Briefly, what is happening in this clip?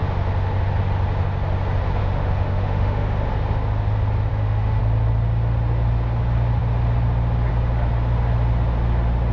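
Engine and propeller of a light single-engine piston aircraft in flight, heard inside the cabin as a loud, steady drone with rushing air noise.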